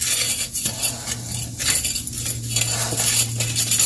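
Light metallic clinks and scrapes as a crucible in a steel lifting rig is lowered back into a glowing metal-melting furnace, over the steady hum and hiss of the furnace's burner blower.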